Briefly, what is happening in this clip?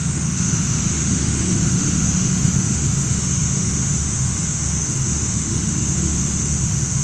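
Steady outdoor background noise: a constant high-pitched drone over a low rumble, with no distinct event standing out.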